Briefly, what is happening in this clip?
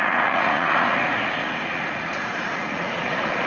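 Airbus A321neo's Pratt & Whitney PW1133G geared turbofans on landing approach, flying past.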